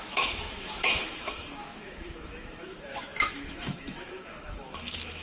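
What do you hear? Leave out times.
Long chopping knife striking a husked coconut to crack its shell into halves.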